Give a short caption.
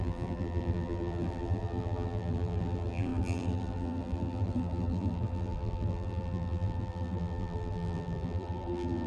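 Traction motors of a Kawasaki Heavy Industries C151 train, a GTO-VVVF inverter type with a strong motor sound, whining in several tones that fall together as the train brakes into a station.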